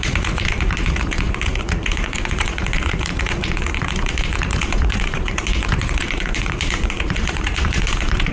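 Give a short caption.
Continuous typing on a mechanical keyboard (OwLabs Jelly Epoch, polycarbonate plate) fitted with lubed Durock Lavender switches and PBT keycaps: a dense, steady stream of keystrokes with a deep-sounding keystroke.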